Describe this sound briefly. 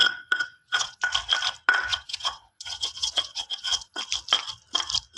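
Stone pestle (ulekan) grinding fried chilli sambal in a stone mortar (cobek): rapid, repeated strokes of stone on stone through oily paste.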